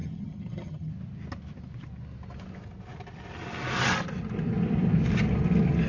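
Kitten hissing: one short, breathy hiss about three and a half seconds in, over a low steady rumble and faint scratching of kittens moving on newspaper.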